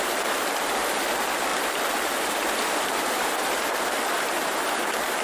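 Steady rain falling on leaves: an even hiss with a few sharper drop ticks, one at about four seconds in.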